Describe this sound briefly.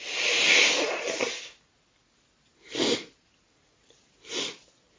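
A person's wet, induced sneezes, coming as separate bursts.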